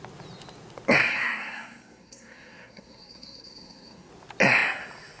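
Two sharp, loud breaths close to the microphone, about three and a half seconds apart, each fading away in under a second.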